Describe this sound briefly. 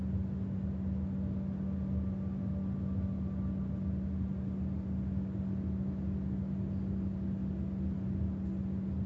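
A steady low hum holding one unchanging tone over a faint rumble.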